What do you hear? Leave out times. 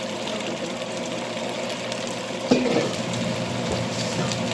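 Hot dogs in barbecue sauce sizzling in a large skillet on the stovetop: a steady frying hiss.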